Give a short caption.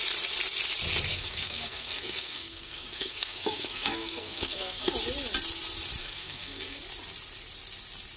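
Sliced onions frying in hot cooking oil in an aluminium pot.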